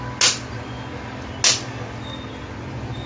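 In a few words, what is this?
machine hum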